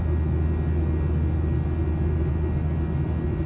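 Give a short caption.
Cabin noise inside a Boeing 737-700 in flight: a steady low drone from its CFM56 turbofan engines and the airflow, with faint steady whining tones above it.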